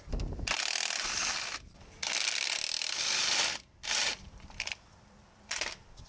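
Cordless impact wrench running the hub-bearing mounting bolts out of the steering knuckle of a 2007 Ford F-150's front wheel: two loud rattling runs, about a second and a second and a half long, then a short third burst, with clicks of the socket and bolts in between.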